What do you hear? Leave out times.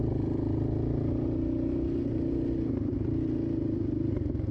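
Yamaha Raptor 700 quad's single-cylinder four-stroke engine running under way on a rough dirt track, its pitch rising and falling with the throttle.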